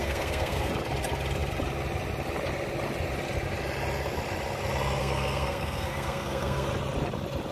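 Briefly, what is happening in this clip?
Diesel engines of a JCB backhoe loader and an Eicher 551 tractor running: a steady engine note whose pitch and loudness shift a few times.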